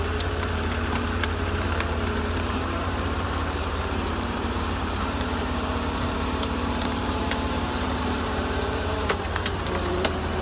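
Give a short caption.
Ponsse Ergo 8W forestry harvester's diesel engine running steadily under load with a deep, constant rumble and a wavering drive whine, as the bogie wheels work in deep mud. A few sharp cracks of branches snapping under the tyres.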